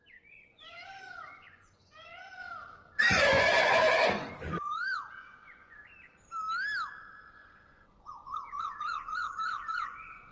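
Horse neighing and whinnying: a string of pitched calls, with one loud, rough burst about three seconds in and a quavering whinny near the end.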